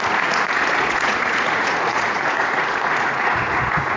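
Audience applauding at the end of a talk, steady clapping that begins to die away near the end.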